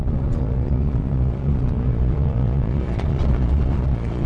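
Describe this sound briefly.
Engine and road noise heard from inside the cabin of a Honda Element with its 2.4-litre four-cylinder, the engine pitch rising a little as it pulls away, during hard stops made to reset the brake master cylinder.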